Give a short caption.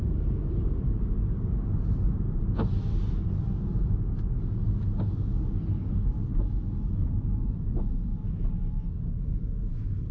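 Steady low road and tyre rumble from inside a 2021 MINI Cooper S E Countryman plug-in hybrid under way.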